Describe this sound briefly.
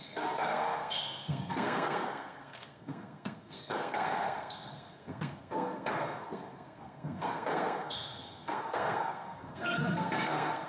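A squash rally.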